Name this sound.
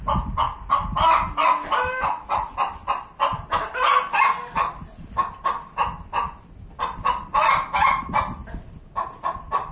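chicken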